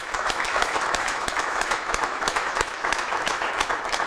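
A small audience applauding: many hands clapping irregularly at a steady level.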